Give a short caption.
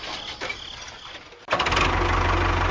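A broad rushing noise dies away.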